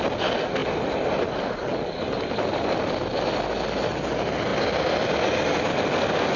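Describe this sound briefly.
Steady rushing wind and road noise of travel along a street, with wind on the microphone.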